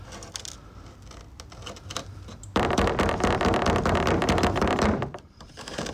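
Scattered clicks and knocks of a rusty cast engine cylinder barrel and debris being handled on a workbench. About three seconds in, a loud rough noise starts and lasts about two seconds, then stops.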